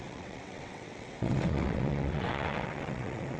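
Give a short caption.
Aerial firework shells bursting.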